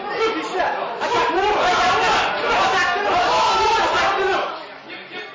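Several voices of spectators and corners shouting encouragement to a fighter over one another. The shouting is loudest in the middle and dies down near the end.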